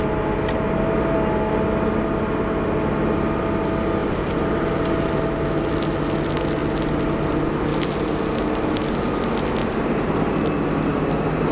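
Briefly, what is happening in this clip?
Hitachi Zaxis 320 excavator working: its diesel engine runs steadily under hydraulic load, the pitch shifting as it digs and swings to dump soil into a dump trailer, with a tractor engine running alongside.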